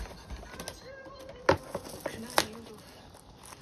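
Sharp clicks and taps from handling a takeout paper soup cup and its lid on a wooden tray. The two loudest come about a second apart, just under one and a half seconds in.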